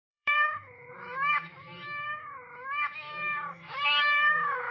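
A cat meowing: several drawn-out meows run together, starting about half a second in.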